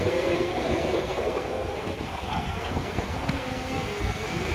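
Wind buffeting the microphone in a steady low rumble, with faint distant voices from the crowd underneath.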